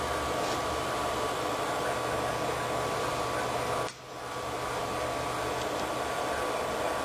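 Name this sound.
background noise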